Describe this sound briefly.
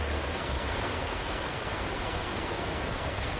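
Steady, loud rush of whitewater pouring over a canoe slalom course's drop and rapids.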